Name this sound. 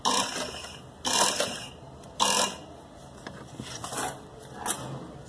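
sewing machine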